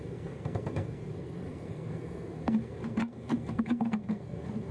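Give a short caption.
A steady low engine drone.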